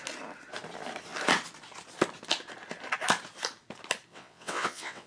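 A small cardboard blind box being opened by hand: its flaps are pulled open and the packing inside is handled, giving scattered sharp clicks and crinkles of cardboard and paper.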